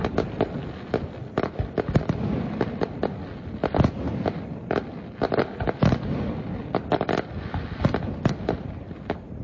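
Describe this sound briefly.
Aerial fireworks display.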